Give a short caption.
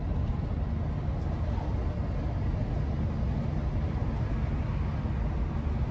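Steady road and engine rumble inside the cab of a 2001 Ford E-350 camper van on the move.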